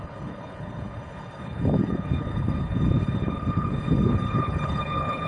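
Newag Griffin EU160 electric locomotive pulling away and drawing past: a steady high electrical whine with further higher tones joining it, over a low rumble of wheels on track that grows louder about one and a half seconds in.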